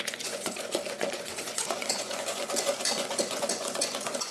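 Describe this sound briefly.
Wire whisk beating cream cheese and mayonnaise in a stainless steel bowl.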